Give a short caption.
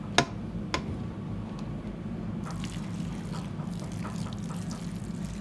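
Kitchen work sounds.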